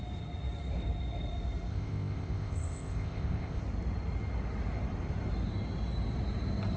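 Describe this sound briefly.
Blue Keikyu 600 series electric train pulling into a station platform: a low rumble that grows steadily louder as it approaches.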